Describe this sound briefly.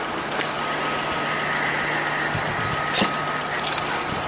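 Steady outdoor background noise with a faint hum, broken by a few brief knocks.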